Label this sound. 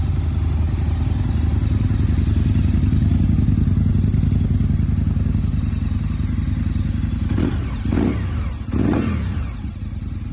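motorcycle engine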